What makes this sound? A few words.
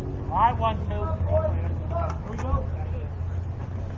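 baseball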